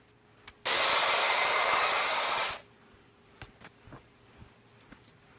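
Electric router running at full speed for about two seconds, a loud even whine that starts and stops abruptly. Small clicks and taps of handling follow.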